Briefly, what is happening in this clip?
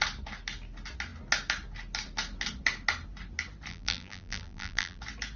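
Winder (time-setting knob) on the back of a battery quartz clock movement being turned by hand, giving a faint run of rapid, uneven clicks as the hands are wound round the dial.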